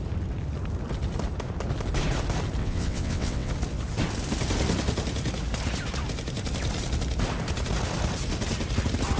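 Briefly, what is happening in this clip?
Dense, continuous automatic gunfire from several machine guns, with bursts overlapping without a break.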